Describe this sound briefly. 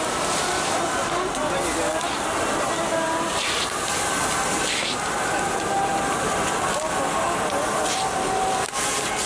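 Many voices talking and calling out in a street crowd, over a burning pile of wooden pallets crackling.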